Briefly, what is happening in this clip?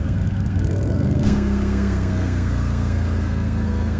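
ATV engine heard from the rider's seat, revving up and down repeatedly as the quad pushes through deep snow.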